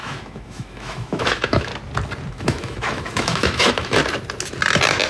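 Plastic cassette cases clicking and clattering as they are handled and shuffled in a storage compartment: a run of irregular light knocks, sparse at first and busier after about a second and a half.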